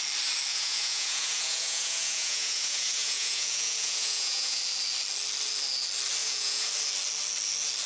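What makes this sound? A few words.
grinder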